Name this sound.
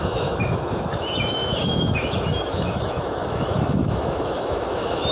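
bird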